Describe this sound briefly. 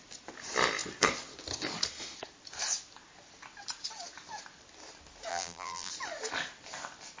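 Pug growling, grunting and snorting in a string of short irregular bursts while it noses and mouths a pink latex pig toy.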